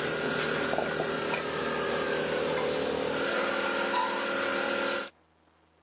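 Workshop machinery running with a steady whine and hum, with a few light metallic knocks; it cuts off abruptly about five seconds in, leaving near silence.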